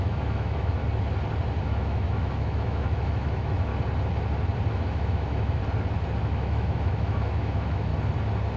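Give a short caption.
Cummins ISL9 inline-six diesel of a 2011 NABI 40-foot transit bus running steadily, heard from inside the bus as a deep, even rumble.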